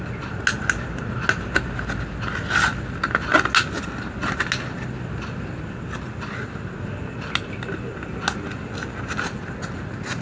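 Handling sounds of plastic strapping and a wooden stick: scattered, irregular sharp clicks and light rustling, the loudest click about three and a half seconds in.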